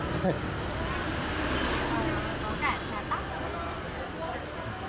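Street traffic noise, a steady hum with a vehicle passing about a second in, under a few brief words.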